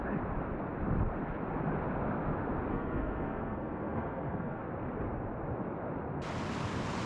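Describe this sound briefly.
Whitewater rapids on a river running high after heavy rain, rushing steadily and loudly around a packraft.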